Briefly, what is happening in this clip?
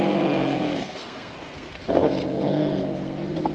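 Brown tabby cat growling low with a fish in its mouth, guarding its food from others.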